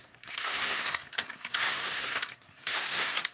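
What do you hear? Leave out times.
Carriage of an LK100 plastic-bed knitting machine pushed back and forth across the needle bed.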